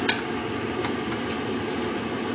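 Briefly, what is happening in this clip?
Steady rushing noise of a wok of noodle broth cooking over a gas burner, with a metal ladle clinking against the wok.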